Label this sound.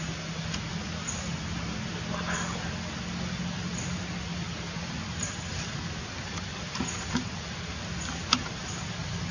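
animal chirps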